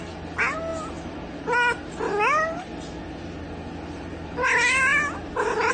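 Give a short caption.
A domestic cat meowing over and over in short calls, some sliding upward in pitch.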